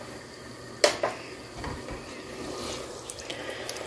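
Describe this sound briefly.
Silicone spatula stirring chicken thighs in watery tomato sauce in a pressure-cooker pot: faint wet squishing and sloshing.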